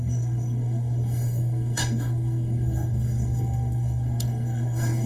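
A cat chewing and licking at a slice of pizza on a plate, with small wet eating sounds over a steady low hum, and one sharp click about two seconds in.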